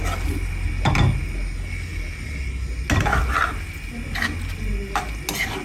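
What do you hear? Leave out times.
Metal spoon stirring diced ox heart and kidney in a non-stick frying pan, scraping and clinking against the pan at irregular intervals over a low sizzle.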